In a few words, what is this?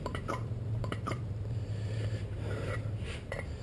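vacuum pump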